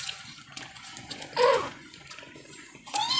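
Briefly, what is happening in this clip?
Mother cat licking and grooming her kitten, with soft wet licking and rustling throughout.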